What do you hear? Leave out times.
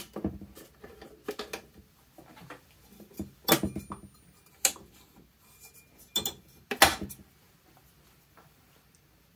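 Irregular sharp clicks and knocks from hand-setting the controls of a vintage Baby Lock Companion 722 sewing machine.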